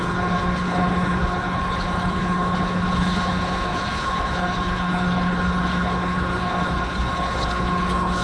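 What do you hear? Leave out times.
Steady drone of a heavy vehicle's engine running.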